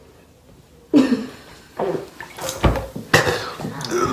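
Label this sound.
burp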